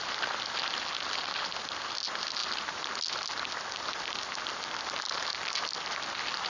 Strömbäck-Kont Nature Reserve, Inside an ants nest
Recording from inside an ant nest. Piezo mic. Mono.
27 April 2011, ~11:00